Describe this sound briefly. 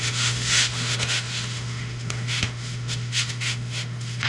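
Soft fabric cover being pulled and worked onto a spotting scope by hand: repeated rustling and rubbing of the cloth over the scope body, with a few sharp clicks and knocks.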